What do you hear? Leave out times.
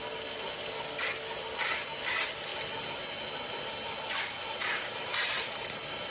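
LLDPE stretch film extrusion machine running.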